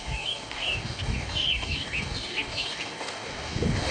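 Songbirds singing, a quick run of short rising and falling chirps, over a low rumble. Near the end there is a brief rush of noise.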